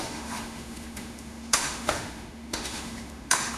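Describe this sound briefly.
A slotted metal spoon scraping and clinking against a metal pot while stirring a thick chicken-and-potato masala.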